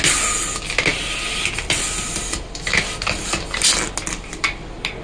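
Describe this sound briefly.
Hand balloon pump inflating a long 260 twisting balloon.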